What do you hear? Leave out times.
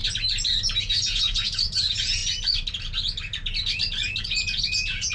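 European greenfinch singing in a cage: an unbroken run of quick twittering chirps and trills.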